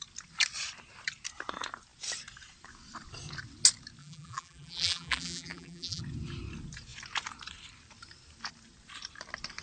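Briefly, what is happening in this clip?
Irregular sharp clicks and taps of snail shells being handled and picked open, with close chewing and crunching.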